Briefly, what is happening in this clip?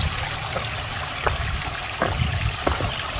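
Shallow stream trickling over rocks, a steady watery hiss.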